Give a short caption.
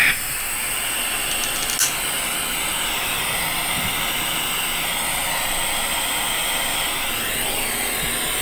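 Dremel 2000 butane soldering torch: two igniter clicks.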